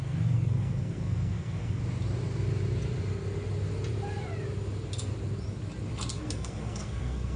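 Steady low rumble, with a few light clicks and taps of small parts being handled in the second half.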